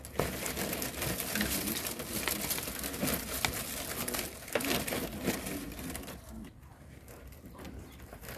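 Dry palm-leaf strips rustling and crackling with many small irregular clicks as they are handled and woven by hand. The sound grows fainter for the last two seconds or so.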